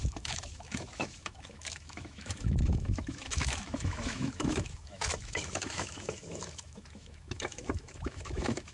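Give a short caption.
Handling and movement noise aboard a small fishing boat on the water: irregular knocks and bumps over a low rumble of wind on the microphone.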